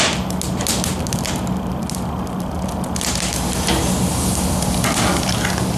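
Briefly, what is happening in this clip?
Mesquite charcoal fire crackling and popping with a steady hiss.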